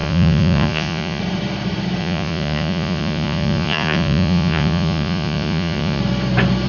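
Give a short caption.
Case backhoe loader's diesel engine running steadily under load as the rear backhoe digs, with a few sharp clanks from the bucket and arm.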